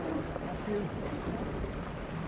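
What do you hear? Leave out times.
Wind buffeting the microphone and water rushing along the hull of an Impulse 26 sailboat under way, a steady noisy rush with a few faint ticks.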